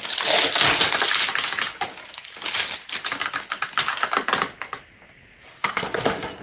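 Gift-wrap paper rustling and crackling in quick irregular clicks as a wrapped box is cut open with scissors, with about a second of quiet a little after the middle.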